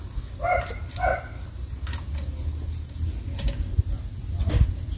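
Scattered light metal clicks and taps from handling and adjusting a bar-mounted chainsaw sharpening jig on a pole saw's bar. A dog barks twice in quick succession about a second in.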